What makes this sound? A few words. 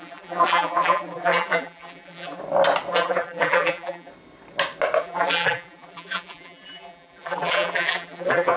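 rolling ball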